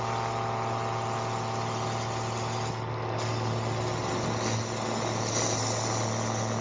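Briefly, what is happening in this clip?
Rotax 912 engine and propeller of an ICP Savannah ultralight at takeoff power.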